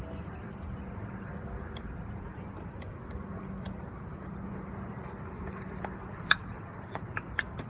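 Steady low hum of outdoor urban background noise, with a few sharp clicks near the end.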